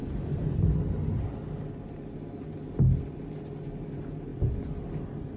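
Reformed gym chalk being crushed in a hand and sifted through the fingers into a bowl of loose chalk powder, with a few faint crackles near the start. Two dull thumps, one at the very start and a louder one about two and a half seconds in, stand out above the soft crumbling.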